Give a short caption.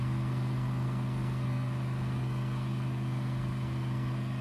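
Audi R8 LMS GT4 race car's V10 engine idling steadily while warming up, heard from inside the cockpit.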